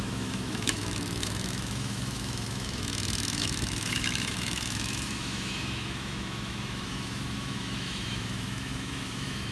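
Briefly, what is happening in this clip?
Engine of a Spider remote-controlled slope mower running steadily, an even engine hum that holds the same pitch throughout.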